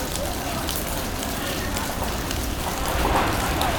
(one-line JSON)
{"title": "Gyumri, Arménie - Rain", "date": "2018-09-09 17:00:00", "description": "A quite strong rain, falling on a roof and after, seeping into the forest.", "latitude": "40.78", "longitude": "43.84", "altitude": "1535", "timezone": "Asia/Yerevan"}